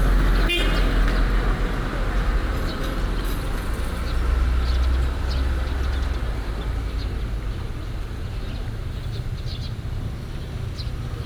Daniao, Dawu Township, 大武鄉大鳥 - Tribal main road
Beside the road, Traffic sound, Tribal main road, Residents gather to prepare for a ride, birds sound
Binaural recordings, Sony PCM D100+ Soundman OKM II